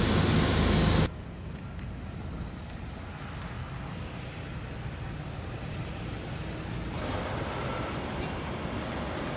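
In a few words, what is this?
construction machinery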